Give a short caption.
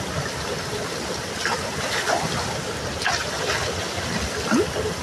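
Water running steadily at a beaver-clogged culvert, with a few short splashes and knocks spread irregularly through it as a long-handled tool is jabbed into the sticks and mud of the dam.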